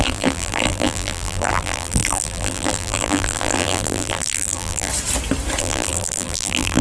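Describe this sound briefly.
Close-miked eating sounds: a person chewing food, with many quick, irregular clicks and smacks from the mouth.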